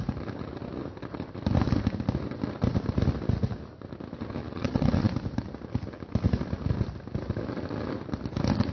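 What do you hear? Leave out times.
Fireworks grand finale: a rapid barrage of aerial shell bursts, many booms and sharp bangs overlapping with no gaps between them.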